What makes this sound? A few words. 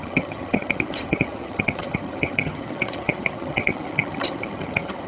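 stylus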